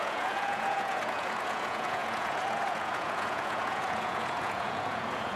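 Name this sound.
applause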